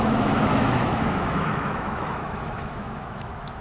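A car going past on a nearby road: its tyre and engine noise is loudest at first and fades steadily away.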